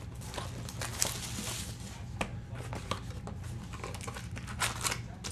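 Cardboard box of trading-card packs being opened and handled: soft crinkling, scraping and light taps, with a sharper knock about five seconds in.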